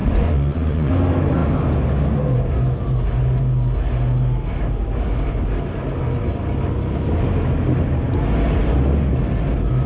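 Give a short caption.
GAZ-69-based 4x4 trial special's engine running under load over rough dirt, its note rising and falling with the throttle, with occasional knocks from the vehicle.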